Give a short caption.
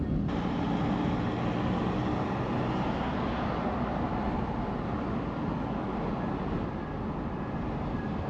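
Steady road and engine noise from inside a moving VW Crafter van, a low rumble with tyre hiss.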